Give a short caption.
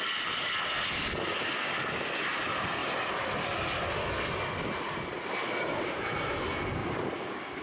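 Airbus A320 airliner taking off, its jet engines at take-off thrust.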